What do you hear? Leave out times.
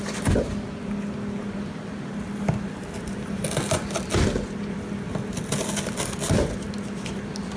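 Savannah cat tearing at a cardboard box with her teeth and claws: about a dozen short, sharp rips and snaps of cardboard at irregular intervals, over a faint steady hum.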